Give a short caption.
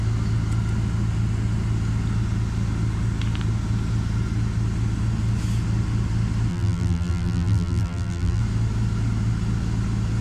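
LiAZ 5292.67 city bus with a YaMZ-53624 compressed-natural-gas engine idling, a steady low drone heard from inside the passenger cabin.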